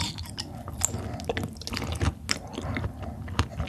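Close-miked chewing and mouth sounds of a person eating yellow stingray liver, with many irregular sharp clicks.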